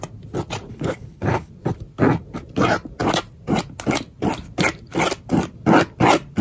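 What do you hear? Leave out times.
Silicone spatula scraping and squishing a thick toothpaste-and-salt slime against a plastic cutting board in repeated short strokes.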